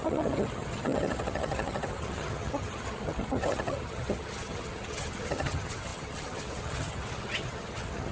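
Chickens clucking quietly, with short rapid runs of clucks about a second in and again near four seconds in.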